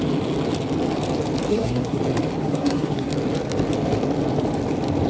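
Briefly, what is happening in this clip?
Model railway goods wagons rolling along the track, heard from on board the train: a steady rumble of metal wheels on the rails with scattered light clicks over rail joints and pointwork.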